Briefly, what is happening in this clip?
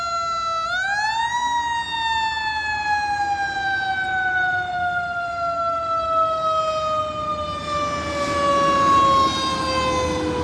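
Fire engine siren wailing and falling slowly in pitch as the truck drives away.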